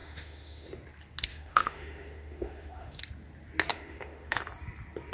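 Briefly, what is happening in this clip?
A white slate pencil bitten and chewed, giving a run of crisp, irregular crunches as the soft stone breaks up between the teeth.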